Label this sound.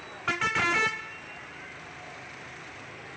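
street traffic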